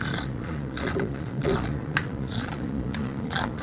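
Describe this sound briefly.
Scissors snipping through heavy grain-sack canvas, trimming the excess fabric off a sewn seam: a string of short, irregular cuts.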